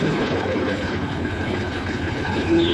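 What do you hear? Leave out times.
KCR local passenger train running, heard on board: a steady rumble of wheels on the track under a thin, steady high whine.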